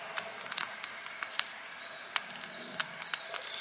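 Small wood campfire crackling, with sharp irregular pops, and a bird chirping twice in the background.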